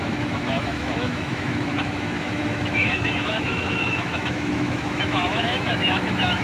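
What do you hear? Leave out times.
Large diesel engines of a Tata Hitachi EX1900 mining excavator and a CAT haul truck running steadily as the excavator works, a constant low engine hum with voices heard now and then.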